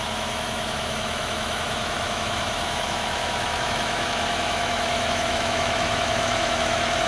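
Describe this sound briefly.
Vermeer PD5R pile driver's engine running steadily.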